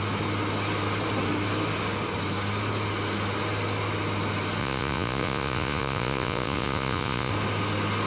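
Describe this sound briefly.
Large Caterpillar hydraulic excavator's diesel engine running steadily under load as it digs, a constant low drone.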